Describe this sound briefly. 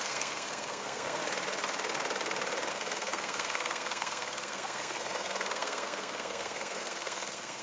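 Airbus AS350 Écureuil single-engine helicopter flying over and around at close range, a steady rotor and turbine noise.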